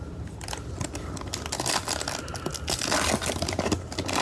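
Bowman Chrome trading-card pack wrapper being torn open and crinkled by hand: a run of crackling rips, the loudest near the end.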